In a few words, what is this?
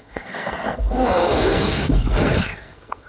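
breathing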